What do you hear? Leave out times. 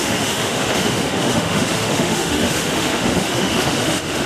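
Container freight train's flat wagons rolling past, wheels clattering over the rail joints, with a thin steady high squeal.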